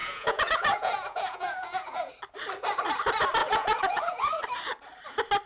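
Several children laughing loudly in quick bursts, with short lulls about two and a half seconds in and again near the end.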